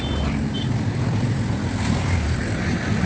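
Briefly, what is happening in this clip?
Steady low rumble of road traffic heard from a moving two-wheeler, with wind buffeting the microphone.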